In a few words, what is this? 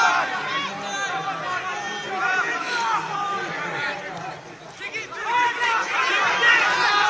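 crowd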